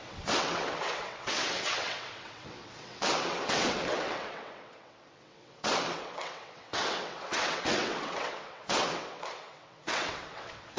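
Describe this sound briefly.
Gunshots at a shooting range.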